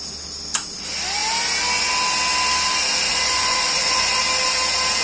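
A click as a homemade class D power amplifier is switched on, then its cooling fans spin up into a steady whir with a high whine that rises in pitch about a second in and settles into a steady tone.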